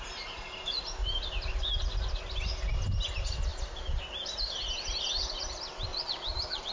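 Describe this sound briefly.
Several songbirds singing and chirping in overlapping phrases.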